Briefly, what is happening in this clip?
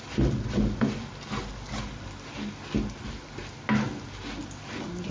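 Wooden spatula stirring and scraping fried garlic and chili flakes around a frying pan, over a low sizzle of hot oil. Sharp knocks of the spatula against the pan come at irregular moments.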